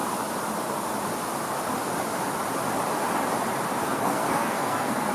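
Large water fountain's jets splashing into the basin: a steady, even rushing noise.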